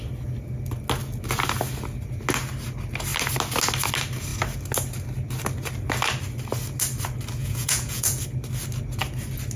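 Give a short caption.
Paper coffee bag crinkling and crackling as its top is folded shut by hand, with many sharp crackles.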